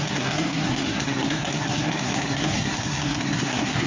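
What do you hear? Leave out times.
Packard 4M-2500 42-litre V12, an ex-WWII PT-boat engine in the Packard-Bentley 'Mavis' racing car, running steadily at low revs through open exhaust stubs. It is loud.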